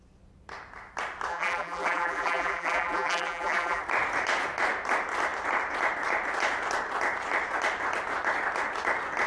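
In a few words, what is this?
applause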